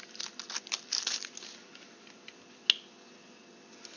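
Small plastic lip gloss case handled in the fingers: faint rustling and light clicking for the first second and a half, then a single sharp click about three seconds in as its hinged lid is opened.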